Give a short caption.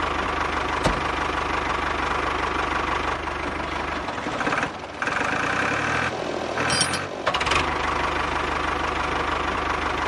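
Tractor engine running steadily at a low, even speed, broken by a few short interruptions.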